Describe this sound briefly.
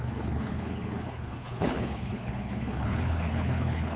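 Propane-powered forklift engine running steadily as it moves, with a few sharp knocks along the way.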